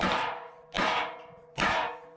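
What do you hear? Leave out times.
Hammer blows driving new Parts Shop Max riser bushings into a car's subframe.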